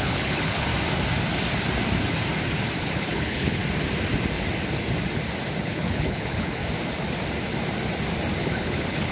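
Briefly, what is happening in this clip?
Floodwater of a rain-swollen stream pouring over a concrete weir and churning in the turbulent water below it, a loud, steady rushing.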